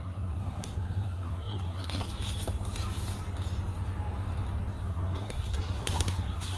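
Paper pages of a folded instruction leaflet rustling as they are handled and turned, in a few short bursts about one and a half seconds in and again near the end. Under them runs a steady low hum.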